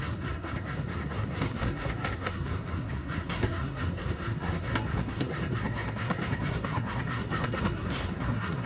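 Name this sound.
power hammer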